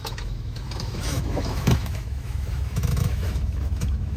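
Rain tapping irregularly on a semi-truck's windshield and cab, with a few louder drops, over the steady low hum of the parked truck.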